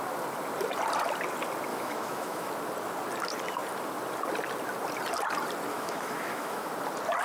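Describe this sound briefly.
Sea waves washing over rocks in a steady rush.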